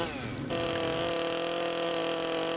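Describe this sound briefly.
Chainsaw running steadily as it cuts a notch into a log.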